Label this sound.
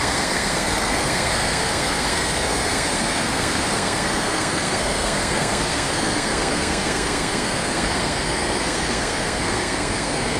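stream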